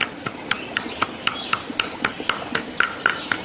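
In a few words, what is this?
knife chopping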